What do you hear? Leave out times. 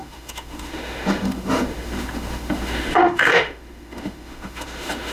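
Close-up handling noise as hands work thin wire through a small hole in a dollhouse's wooden wall: rubbing and scraping.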